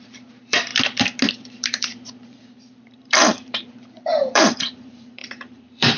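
Plastic Heinz ketchup squeeze bottle being shaken, with a few quick knocks about half a second in. Then three spluttering squirts as ketchup and air are squeezed out onto a paper plate.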